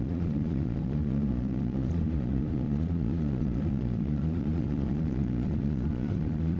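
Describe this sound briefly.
Boeing 787-8's Rolls-Royce Trent 1000 engines and airframe heard from inside the cabin during the takeoff roll: a steady, loud, deep rumble.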